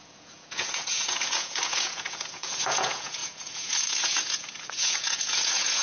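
Plastic bag of frozen chicken breasts crinkling on and off as the breasts are pulled out, with a knock about three seconds in.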